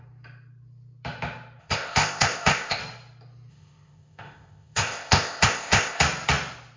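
Small hammer striking a steel punch against a rifle barrel, trying to drive out a rust-stuck sight-hood pin. The taps come in quick runs: two, then about six, then about seven after a pause, each a sharp metallic tap with a short ring.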